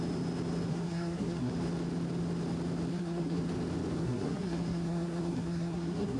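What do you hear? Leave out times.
Cabin noise of a De Havilland Canada Dash 8-400 turboprop in flight, heard inside the cabin beside the propeller: a steady drone from its engines and propellers.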